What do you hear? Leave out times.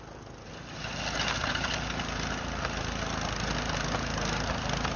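Troy-Bilt Storm 2420 two-stage snowblower's single-cylinder engine running steadily under load as its auger and impeller pick up snow and throw it out of the chute.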